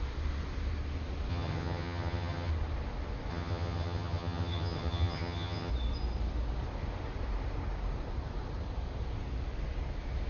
watertje in park / little brook in park
watertje in park, vogels / little brook in park, birds
Nederland, European Union, 7 May, ~15:00